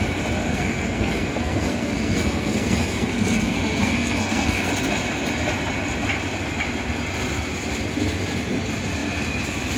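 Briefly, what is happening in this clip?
Freight train of loaded flatcars rolling past at speed: a steady rumble and clatter of steel wheels on the rails.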